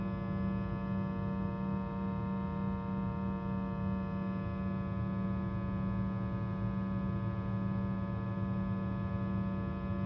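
Inside the cabin of a Fokker 100 in flight, the rear-mounted Rolls-Royce Tay 650-15 turbofans drone steadily and loudly: a strong low hum with many steady higher tones over a rushing hiss.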